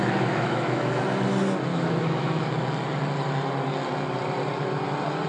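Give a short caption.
Several compact stock car engines running hard at racing speed on a short oval track, their overlapping pitches rising and falling slightly as the pack goes through a turn and onto the straight.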